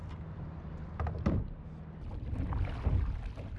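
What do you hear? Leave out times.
Kayak paddle strokes.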